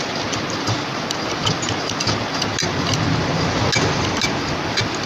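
Scattered sharp metallic clicks, about six of them at uneven intervals, from a tap wrench and thread tap being turned back out of a freshly re-threaded cylinder-stud hole in an aluminium motorcycle crankcase.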